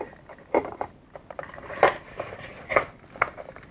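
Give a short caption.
Hard plastic toy parts of a Hasbro AT-ST figure clicking and knocking against each other as the walker's head is fitted into its body plate, about half a dozen sharp clicks.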